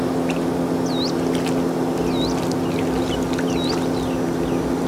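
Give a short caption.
A steady low drone of several fixed pitches holds throughout.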